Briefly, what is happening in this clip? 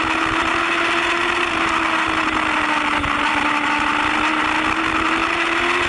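Yamaha YZF-R6 inline-four engine at high revs, heard from an onboard camera at speed with wind rushing over the microphone.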